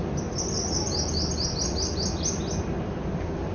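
A small songbird singing a quick run of high, clipped notes, about a dozen at roughly five a second, ending about two and a half seconds in, over a steady low background hum.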